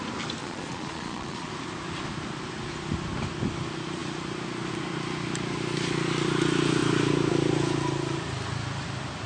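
A motor vehicle's engine humming steadily as it passes, growing louder to a peak a little past the middle and then fading out suddenly.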